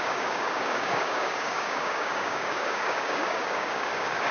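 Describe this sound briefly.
Steady wash of small sea waves against the rocks of a small Mediterranean cove.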